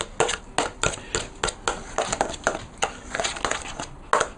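Metal spoon stirring a thick, creamy cheesecake mixture in a glass bowl, clinking and scraping against the glass in quick, irregular clicks, about three a second.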